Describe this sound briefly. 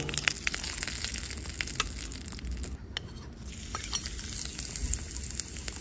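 Oil sizzling in a miniature iron wok, with scattered small pops and clicks.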